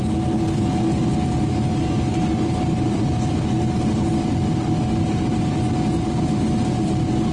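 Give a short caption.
Steady cabin drone of a Boeing 777-300ER in flight as it descends to land: its GE90 engines and the airflow heard through the fuselage, with one steady whine held at a single pitch above the low roar.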